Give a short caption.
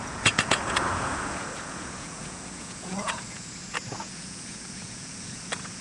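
Heavy polycotton tent canvas rustling and shifting in slow swells as someone moves about underneath it, with scattered clicks and knocks. A steady high insect drone runs underneath.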